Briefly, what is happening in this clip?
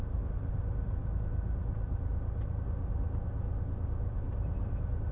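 Semi truck on the move.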